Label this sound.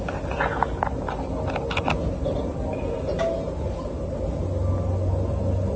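room tone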